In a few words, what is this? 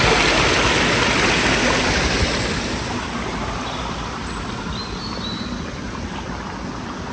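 stream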